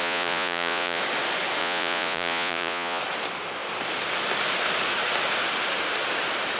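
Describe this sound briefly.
Steady wash of ocean surf.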